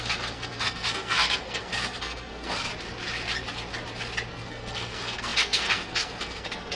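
Latex modelling balloons being twisted and rubbed against each other: an irregular run of rubbery squeaks and scrunches.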